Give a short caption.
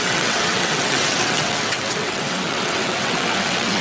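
Steady traffic noise: an even rush with a faint low hum underneath.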